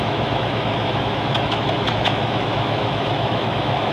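Steady mechanical whir with a low hum, as of a fan running, with a few faint clicks about two seconds in.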